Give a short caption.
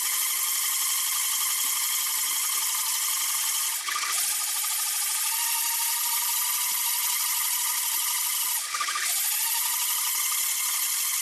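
Bench drill press boring a hole through a flat metal bar: a steady, loud, high-pitched grinding of the bit cutting metal, broken by several brief breaks.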